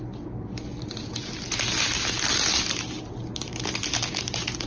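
Crinkling of a strip of thin clear plastic drill bags being handled, loudest for about a second and a half from about one and a half seconds in, with light ticks and rustles around it.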